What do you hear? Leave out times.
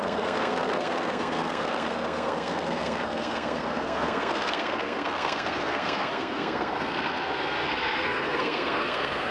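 NH90 transport helicopter flying past.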